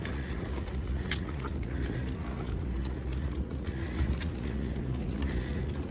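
Chicco Bravo stroller wheels rolling over asphalt: a steady low rumble with many small clicks and rattles, and one heavier bump about two-thirds through.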